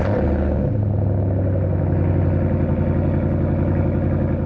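Ram 1500's Hemi V8 catching and running loud through an exhaust with the muffler removed. It steps up to a higher idle about a second in, then holds steady until it cuts off near the end.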